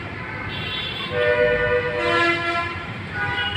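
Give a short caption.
Steady low rumble of a city bus, engine and road noise, heard from inside, with vehicle horns honking in the traffic.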